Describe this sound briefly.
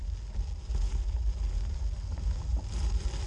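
Steady low rumble of a road bike rolling slowly uphill over a snow-covered forest road, tyre and frame vibration carried into the bike-mounted GoPro, with stretches of brighter hiss over it.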